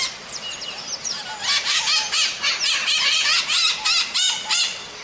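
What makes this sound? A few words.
parrot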